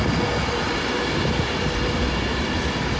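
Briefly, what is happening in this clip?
Class 390 Pendolino electric train pulling out of the station: a steady low rumble with a faint steady tone above it.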